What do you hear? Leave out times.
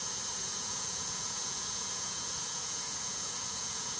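JetCat P160 model gas-turbine engine idling on the ground, with a steady rushing sound and a high whine.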